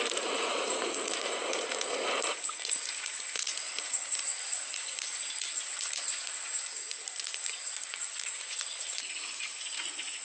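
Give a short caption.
Steady high insect chirring, like crickets, under scattered sharp clicks and crackles from a wood fire as chilies, onions and garlic are laid among the burning sticks.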